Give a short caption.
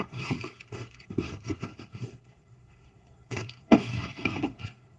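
Metal utensils scraping and clinking against pots in short, separate strokes as steamed rice is scooped out of a steamer.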